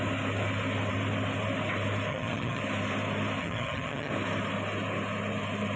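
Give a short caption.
Komatsu PC200 long-arm excavator's diesel engine running steadily under digging load.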